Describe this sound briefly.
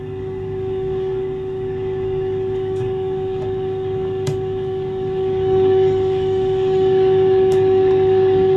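Steady mid-pitched test tone from the speaker of an Emerson 518 All American Five tube radio. It is the signal generator's modulated 455 kHz test signal coming through the IF stage. The tone grows louder in steps as the IF transformer trimmers are turned to peak the signal, with a few faint clicks from the trimmer adjustment.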